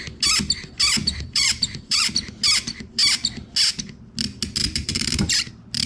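A hand-held vacuum pump worked in quick repeated squeezes, about three a second, each stroke a short squeaky hiss of air. It is drawing vacuum on a Garrett VNT 17/22 turbo's vane actuator, pulling the diaphragm against its spring so the vane arm can be checked at its stop.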